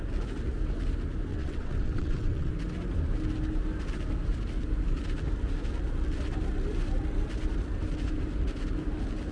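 Steady low rumble of city street traffic, with cars driving past close by.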